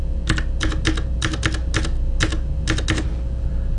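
Computer keyboard being typed: a quick run of about a dozen keystrokes entering a long string of digits, stopping a little after three seconds in.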